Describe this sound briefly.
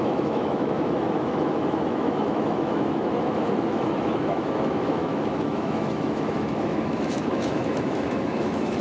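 Steady roar of an Airbus A320's jet engines and rushing air heard from inside the cabin during the climb after takeoff, with faint steady engine tones over it.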